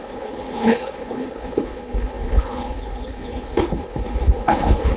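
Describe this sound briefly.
Honeybees buzzing around an opened hive, a steady hum from a colony that is getting a little wild. Over it come several clicks and knocks of a hive tool and wooden frames being pried and lifted.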